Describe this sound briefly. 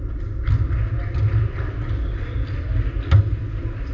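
Steady deep rumble of a sports hall with sharp thuds of a volleyball being hit during a rally.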